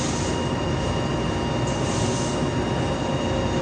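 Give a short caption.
Fiber laser cutting machine running while it cuts thin 24-gauge stainless steel sheet.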